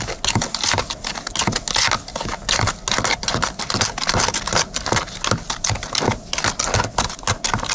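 Metal putty knife stirring and scraping a thick, quick-setting repair paste in a small plastic tub, a fast irregular run of clicks and scrapes as the blade knocks against the tub's sides and bottom.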